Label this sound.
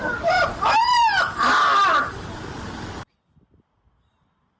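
puppy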